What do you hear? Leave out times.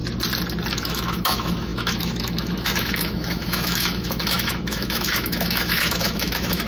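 Crinkling and crackling of a small plastic or foil packet being handled and opened by hand, irregular clicks with a few sharper snaps, over a steady low hum.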